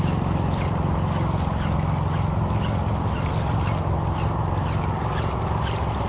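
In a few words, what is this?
boat motor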